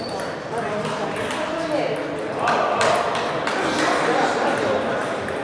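Table tennis rally: the ball clicking off the paddles and the table in a quick series of sharp hits, with voices chattering in the background.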